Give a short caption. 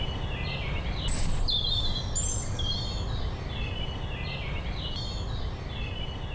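Several songbirds singing outdoors: overlapping high chirps and short falling phrases, over a low steady background rumble.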